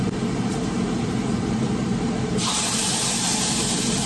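A hot frying pan sizzling and hissing with steam, starting suddenly about two and a half seconds in, over a steady low hum.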